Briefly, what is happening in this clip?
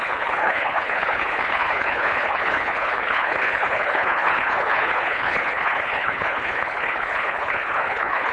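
Audience applauding steadily: a sustained round of clapping at the close of a performance.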